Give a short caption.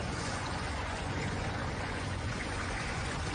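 Adriatic sea water washing gently against a rocky shore, a steady, even rush and trickle of small waves.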